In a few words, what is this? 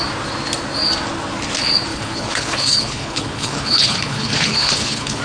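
chirping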